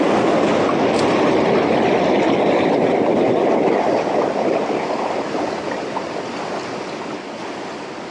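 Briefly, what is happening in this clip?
Rain-swollen river rushing over rocks close by, a steady noise of fast water.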